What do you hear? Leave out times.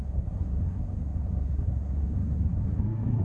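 Muffler-deleted Dodge Challenger Scat Pack's 6.4-litre HEMI V8 exhaust droning while driving, heard from inside the cabin.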